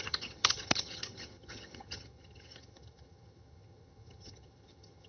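Glossy slime squeezed and folded by hand, giving a quick run of sticky clicks and crackles for about two and a half seconds, then only a few faint clicks.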